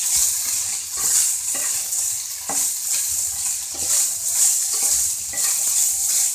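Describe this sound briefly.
Schezwan fried rice with vegetables sizzling in a pan over high heat while it is stirred and turned.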